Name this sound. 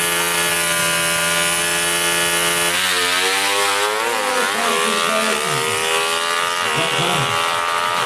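motorcycle engine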